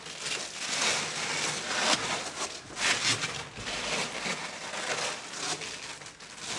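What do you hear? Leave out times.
Hook-and-loop (velcro) surfaces of a performer's wrapping rubbing and pulling against the velcro-lined cone around her.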